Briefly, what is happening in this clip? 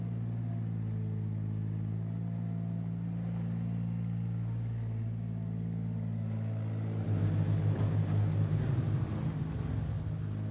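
Steady, low, engine-like drone from a toy crawler excavator as it climbs onto a toy pickup's bed.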